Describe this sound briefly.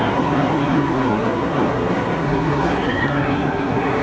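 JR West 221 series electric train standing at the platform, its onboard equipment humming steadily under station noise.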